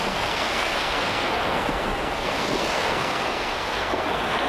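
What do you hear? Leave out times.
Small sea waves breaking and washing up onto a sandy shore in a steady surf wash, with wind rumbling on the microphone now and then.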